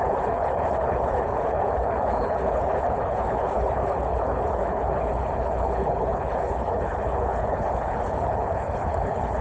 Late night at the city edge
Dark and atmospheric trains, insects and distant traffic at the rural edge of Prague.